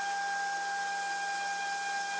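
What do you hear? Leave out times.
CNC milling machine cutting metal with an end mill: a steady high-pitched whine over a constant hiss.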